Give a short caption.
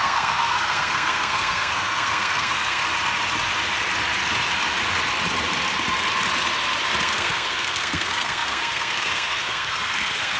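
HO-scale model trains running on the layout: a steady whine from a locomotive's electric motor that wavers slightly in pitch, over the hiss of wheels rolling on the track.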